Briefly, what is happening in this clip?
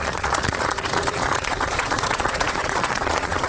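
A crowd of mourners applauding steadily, many hands clapping at once.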